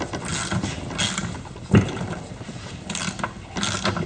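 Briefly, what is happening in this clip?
Ratchet wrench clicking in runs of quick, even clicks.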